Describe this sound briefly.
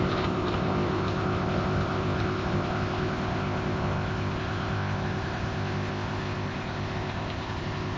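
New Holland tractor's diesel engine running steadily while pulling a McHale round baler.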